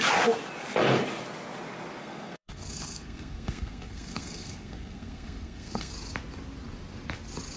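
A short knock about half a second in, then a tabby cat purring faintly, the purr swelling about every second and a half with its breaths.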